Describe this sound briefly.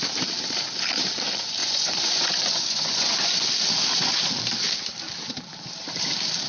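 Suzuki Sidekick four-cylinder engine revving as it claws up a steep dirt slope, over the crunch and crackle of tyres churning through dry leaves, with sharp snaps of twigs and branches.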